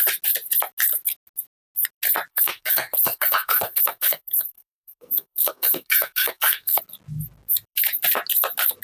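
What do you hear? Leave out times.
A deck of tarot cards being shuffled by hand.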